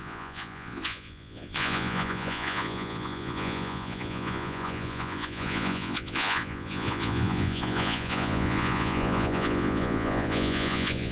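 Skateboard wheels rolling across paved ground, with sharp clacks of the board hitting the ground: the loudest about one and a half seconds in as the rolling starts, a pair about six seconds in, and one more near the end.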